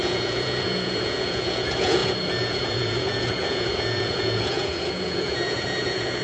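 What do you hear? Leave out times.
Monoprice Select Mini V1 3D printer printing in PLA.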